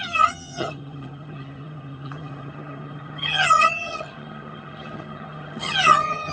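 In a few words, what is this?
cat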